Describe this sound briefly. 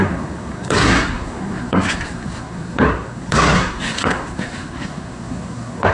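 Back of a kitchen knife striking the thin, hard shell of a cupuaçu fruit: about eight sharp knocks at uneven intervals, some louder ones trailing off briefly, as the shell cracks.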